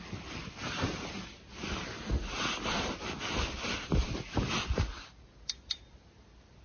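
Bedding fabric rustling and shuffling as blankets and a quilt are handled, with soft thumps. After it stops, two sharp clicks about a quarter second apart from a battery camping lantern's switch being pressed.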